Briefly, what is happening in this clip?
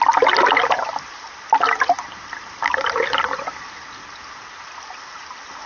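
River water gurgling and splashing, muffled as heard through a submerged camera, in several irregular bursts with quiet gaps between them.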